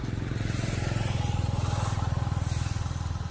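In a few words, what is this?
vehicle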